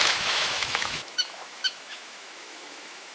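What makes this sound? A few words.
crow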